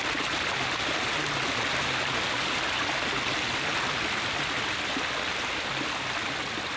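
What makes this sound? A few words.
stream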